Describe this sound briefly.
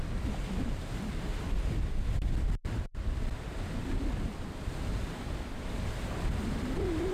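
Turbulent canal water churning through standing waves, with boat wakes rushing and wind buffeting the microphone, under the low drone of outboard engines.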